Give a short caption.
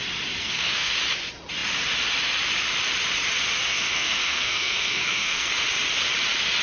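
Cheap gravity-feed airbrush spraying primer, a steady hiss of air and atomised paint.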